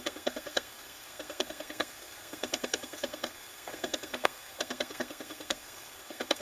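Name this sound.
camera motor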